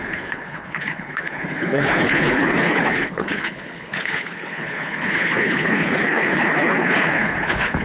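Small waves washing up on a pebble beach, the rush swelling and fading twice, with a few light clicks.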